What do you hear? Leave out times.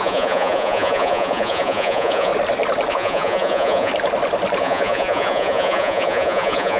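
Water running steadily over a small rocky cascade into a pool.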